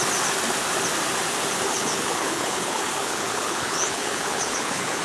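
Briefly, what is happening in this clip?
Small waterfall and burn splashing over rock: a steady rushing of water.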